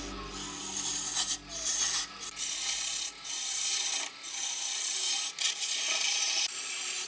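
Lathe gouge cutting into a large spinning block of wood: a steady scraping hiss of shavings being peeled off, broken several times where the tool briefly lifts from the wood.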